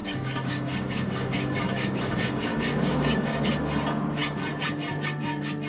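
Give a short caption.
Hacksaw cutting a metal pipe.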